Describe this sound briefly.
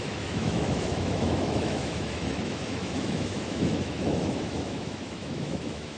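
Thunderstorm.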